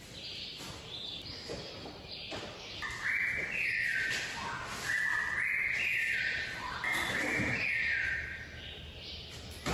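A bird singing from the garden in three loud, clear phrases, each a run of short notes stepping up and down in pitch, heard from about three seconds in until near the end.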